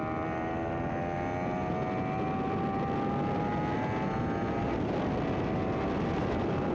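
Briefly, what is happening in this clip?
Yamaha DT 125's two-stroke single-cylinder engine riding along.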